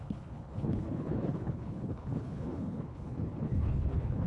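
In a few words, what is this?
wind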